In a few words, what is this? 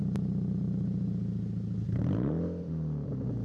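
car exhaust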